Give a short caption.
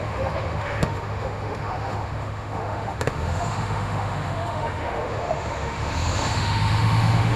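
Indistinct chatter of several voices under a steady low hum.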